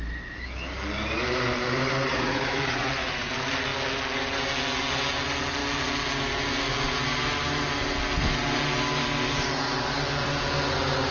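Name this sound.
drone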